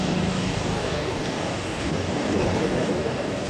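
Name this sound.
engine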